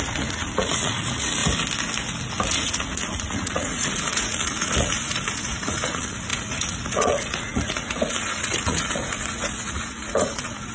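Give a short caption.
Chicken wings sizzling on a hot ridged grill plate, a steady hiss. Scattered clicks and taps come from metal tongs lifting the pieces into a stainless steel pot.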